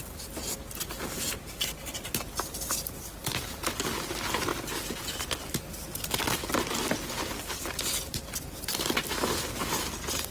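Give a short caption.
Reformed gym chalk being crushed by hand in a bed of chalk powder.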